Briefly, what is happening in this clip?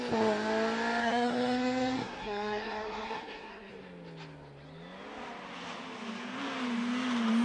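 Naturally aspirated Honda K20 four-cylinder engines of Civic Type-R EP3 race cars accelerating hard uphill one after another, the engine note rising through each gear and dropping at the shifts, swelling as each car passes and fading away.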